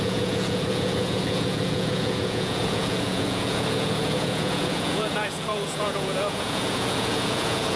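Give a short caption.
1986 Chevrolet Caprice engine idling steadily through a cat-back straight-pipe exhaust with flat tips.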